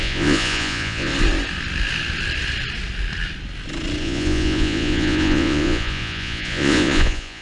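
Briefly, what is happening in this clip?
KTM 350 EXC-F's single-cylinder four-stroke engine revving up and falling back over and over as the bike is ridden hard round a dirt track, rising and falling in pitch. A few sharp knocks and clatter cut in.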